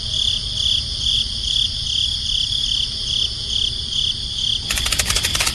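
Crickets chirping in a steady high-pitched pulse, a few chirps a second. A fast run of clicking joins in about four and a half seconds in.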